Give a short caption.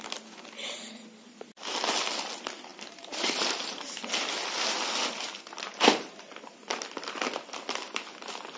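Plastic courier mailer bag and clear polythene wrapping crinkling as they are handled and opened.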